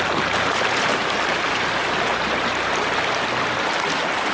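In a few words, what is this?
stream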